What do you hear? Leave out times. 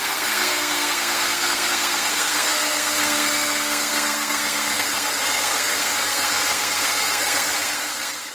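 BMW M52B20 2.0-litre inline-six idling with its belts and cooling fan running. Under the idle are the Vanos rattle and a diesel-like knocking that the owner cannot explain and places near the exhaust side of the engine.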